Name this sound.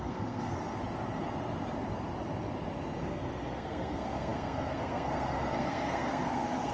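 jet airliner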